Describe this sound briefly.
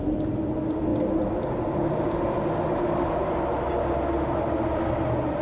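Detroit People Mover train running on the elevated guideway overhead. Its linear induction motors give a steady two-tone hum over a low rumble.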